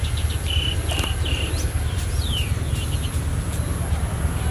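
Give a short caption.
Steady low background rumble with a faint steady high tone, broken by scattered faint high chirps and squeaks, a few of them short and flat, one arching and one falling.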